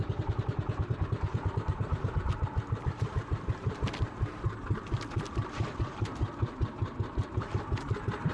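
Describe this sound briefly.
Engine of a motorized outrigger boat (bangka) running under way.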